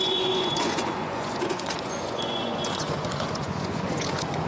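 Roadside highway traffic: a steady hum of passing vehicles, with a few scattered clicks.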